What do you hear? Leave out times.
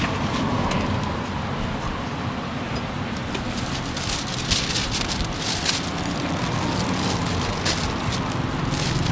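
Steady street traffic noise with a low hum.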